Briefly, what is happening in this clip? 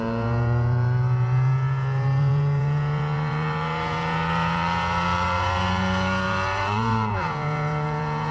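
Ford Fiesta Mk6 with a straight-pipe exhaust accelerating hard, heard from inside the cabin.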